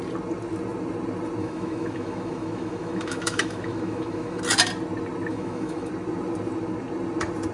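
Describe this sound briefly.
A steady mechanical hum with a few fixed tones, like a kitchen appliance running.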